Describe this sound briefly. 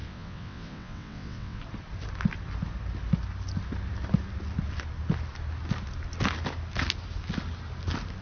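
Footsteps on a stone and gravel trail, an irregular run of short scuffs and clicks over a steady low rumble.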